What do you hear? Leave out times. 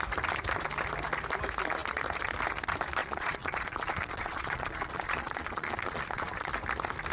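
Steady applause from a crowd of players and spectators clapping their hands.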